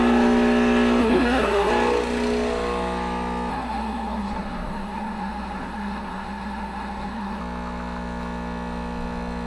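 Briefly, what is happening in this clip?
Espresso machine pump running with a steady hum while a double shot extracts.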